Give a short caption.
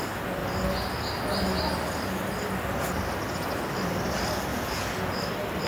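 Insect chirping.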